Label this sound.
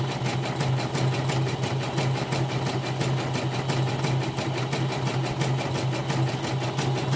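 embroidery machine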